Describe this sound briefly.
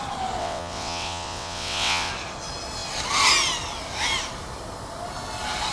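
FPV racing quadcopter's motors whining as the drone flies, the pitch rising and falling with the throttle. It surges louder several times.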